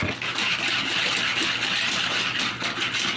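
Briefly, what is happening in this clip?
Plastic shaker bottle shaken to mix a scoop of pre-workout powder into water.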